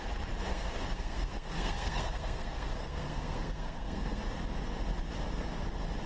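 Four-wheel drive driving on a rough dirt track, heard from inside the cabin: steady engine and tyre rumble, with a brief louder rush about one and a half seconds in.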